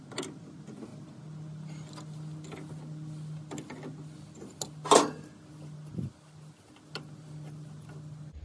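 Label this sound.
hand tools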